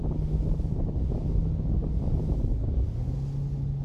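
Speedboat engine running at low speed, its hum stepping down in pitch about three seconds in, with wind on the microphone and water washing against the hull.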